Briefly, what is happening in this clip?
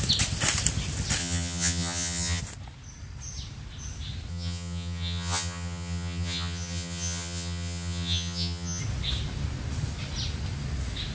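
Blade chopping a green bamboo stalk.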